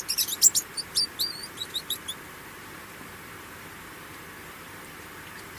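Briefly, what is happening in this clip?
Degus squeaking: four bursts of rapid, high-pitched chirps.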